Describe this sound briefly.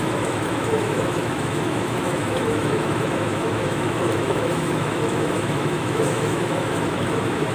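Sweet potato slices frying in hot oil in a pan, a steady sizzle, with a metal spatula knocking against the pan as they are turned.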